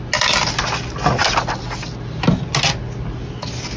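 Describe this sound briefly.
Paper and small craft tools being handled on a desk.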